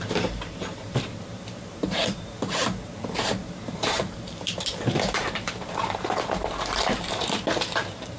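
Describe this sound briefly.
Hands opening a sealed box of baseball trading cards: the wrapper and cardboard packaging crinkling and tearing, with a steady run of irregular rustles and clicks as the inner boxes and cards are handled.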